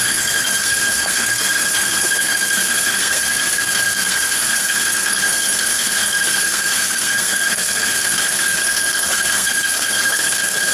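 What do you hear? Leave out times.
Home-built 3/4-inch-scale Heisler model steam locomotive running on compressed air on a test stand: a steady hiss with a high whine and a fast, even ticking from its cylinders, rods and geared drive. It is running in and smoothing out somewhat.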